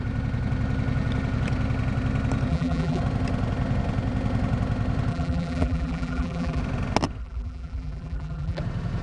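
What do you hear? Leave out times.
Suzuki Carry DD51T kei truck's small three-cylinder engine idling steadily, heard from inside the cab.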